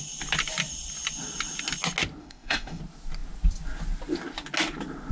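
A few scattered sharp clicks and small knocks of handling, the clearest about two, three and five seconds in.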